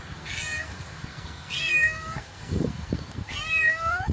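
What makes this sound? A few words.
cat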